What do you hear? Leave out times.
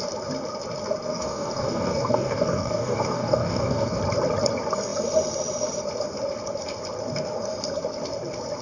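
Underwater sound recorded through a camera housing.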